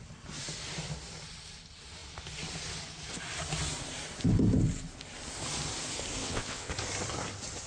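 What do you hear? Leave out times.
Rustling, scraping handling noise that swells and fades in waves.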